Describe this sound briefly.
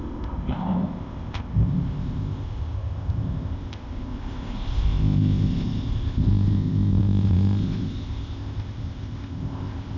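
Sports car engines idling and revved in repeated short blips, the pitch climbing and falling back each time.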